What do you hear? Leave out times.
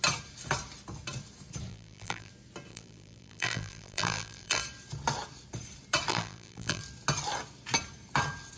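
Steel spoon stirring and scraping urad dal and black peppercorns roasting in a stainless steel pan.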